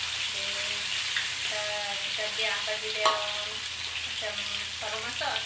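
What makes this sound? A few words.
frying chicken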